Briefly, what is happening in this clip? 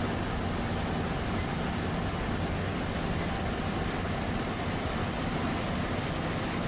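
John Deere S780 combine harvester running steadily.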